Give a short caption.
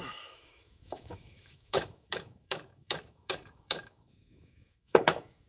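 Sharp metal knocks from work on a backhoe hydraulic cylinder clamped in a bench vise.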